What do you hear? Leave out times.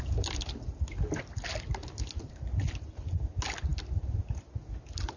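Water sloshing and lapping around a small outrigger boat while a wet gill net is hauled in by hand, with scattered rustles and knocks of the net and fish against the hull.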